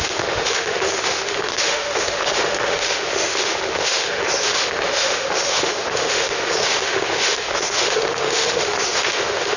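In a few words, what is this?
footsteps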